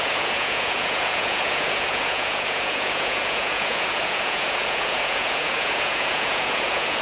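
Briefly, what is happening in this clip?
Water of a rocky mountain stream rushing steadily over stones.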